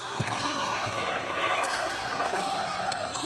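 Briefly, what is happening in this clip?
Live basketball game sounds in a large gym: a basketball dribbled on a hardwood court, sneakers squeaking and players calling out, with no clear words.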